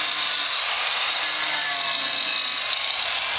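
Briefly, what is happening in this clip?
Angle grinder running steadily with its spinning disc worked across carved, painted wood: a continuous high whine with a grinding rasp, its pitch wavering.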